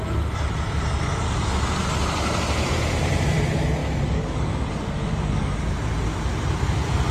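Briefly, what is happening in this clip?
Semi-truck tractors' diesel engines rumbling as the rigs roll past one after another, with short horn toots now and then.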